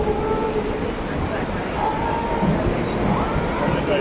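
Steady low rumble on an open ship deck as the ship pulls away from the pier, with faint voices of people talking in the background.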